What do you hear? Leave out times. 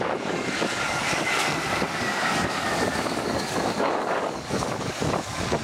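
Twin-engine jet airliner landing: its engines run with a faint whine that slides slowly down in pitch as it passes, over wind buffeting the microphone.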